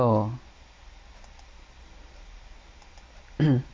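A few faint, sharp clicks in a pause between short bursts of a man's speech.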